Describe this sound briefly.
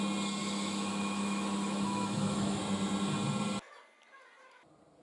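Lathes running and turning workpieces, heard as a string of short clips that change abruptly at each cut.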